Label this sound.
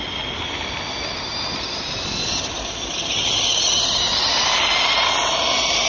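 RC motorcycle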